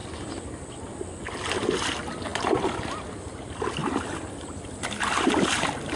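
Water splashing and sloshing in a fish pond as people in the water haul a seine net, in several irregular bursts; the loudest comes about four and a half to five and a half seconds in.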